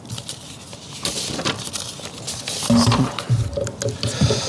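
Sheets of paper rustling and crinkling as they are handled at a lectern, picked up faintly by the microphone, with a louder short sound about three seconds in.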